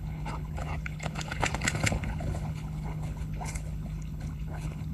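A dog snuffling and rustling in grass and leaves, with a quick run of clicks and scuffs about one and a half to two seconds in and another scuff near the end, over a steady low hum.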